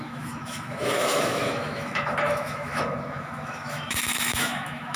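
Arc welder striking a brief crackling arc about four seconds in, tack-welding a steel C-purlin to an I-beam. Before it come faint rubbing and knocks as the steel purlin is set in place, over a steady low hum.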